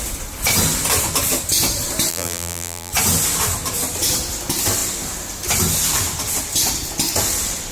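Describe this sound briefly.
Vertical form-fill-seal liquid packing machine running.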